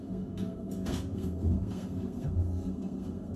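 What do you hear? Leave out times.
A steady low hum in a small tiled room, with faint rustling and a few soft clicks from someone handling their hair and clothing.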